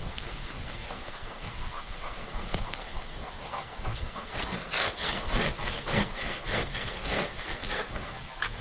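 A dog panting close by. Through the middle comes a run of quick, even strokes of a handsaw cutting wood, about two or three a second, with a few more near the end.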